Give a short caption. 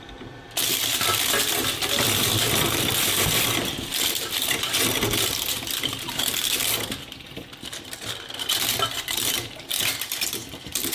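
Twin-shaft shredder's hooked steel cutters crushing a plastic toy abacus: dense, rapid, irregular cracking and snapping of plastic with rattling pieces.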